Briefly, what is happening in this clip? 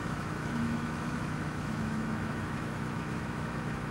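An engine idling with a steady, even low hum.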